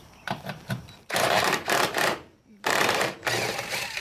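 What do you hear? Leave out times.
DeWalt 20V cordless impact driver running in short bursts as it backs out the screws holding a wall-mounted light fixture.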